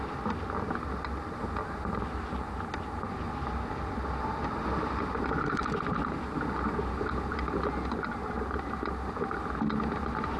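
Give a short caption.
Wind rushing past a hang glider's mounted camera in flight, a steady rush with scattered short clicks and taps from the glider's frame and rigging.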